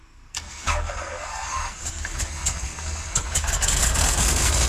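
Biplane's engine starting: a click about half a second in, then the engine catches and runs steadily. A rushing wind from the propeller blast builds over the microphone in the last couple of seconds.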